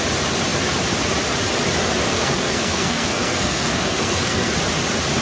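Mountain stream water flowing over rocks: a steady, even hiss with no distinct events.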